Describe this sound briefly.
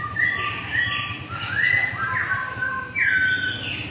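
Caged songbirds singing: bright whistled phrases of quick notes stepping and gliding in pitch, repeated in bursts with short pauses between them.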